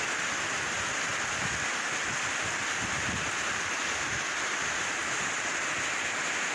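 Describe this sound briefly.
Heavy rain falling in a downpour, a dense steady hiss, with water pouring off a roof edge.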